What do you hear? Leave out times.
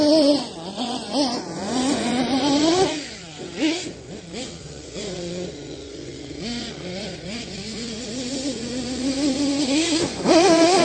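Kyosho Mad Force RC monster truck's two-stroke nitro engine revving up and down hard as it is driven, the pitch rising and falling again and again.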